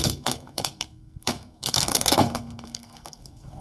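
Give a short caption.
Small plastic toy trucks cracking and crunching under a car tyre.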